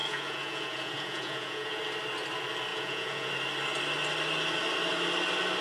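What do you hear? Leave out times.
Jeep CJ5 Renegade engine running as it drives slowly, heard from inside the vehicle.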